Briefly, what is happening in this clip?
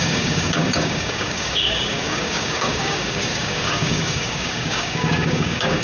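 Maggi noodles sizzling in a wok as a steel ladle stirs them through the masala liquid while they fry down to finish.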